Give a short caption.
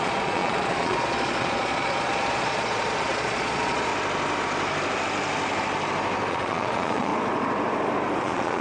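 John Deere 3020 tractor engine running under load while pulling a John Deere 336 small square baler.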